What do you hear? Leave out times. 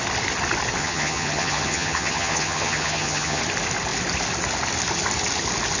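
Tiered fountain running steadily: water spilling from its upper basins and splashing into the pool below, an even, unbroken patter.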